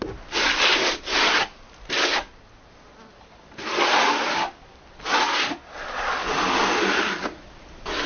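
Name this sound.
power drill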